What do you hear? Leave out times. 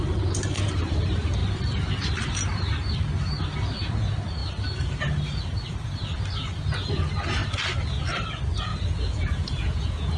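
Birds calling over a steady low hum, with a few sharp clicks from metal tongs handling the grilled rats.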